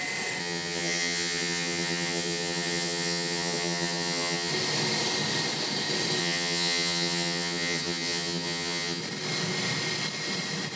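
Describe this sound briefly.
Airbus A320's twin jet engines running at taxi power as the airliner taxis and turns to line up on the runway.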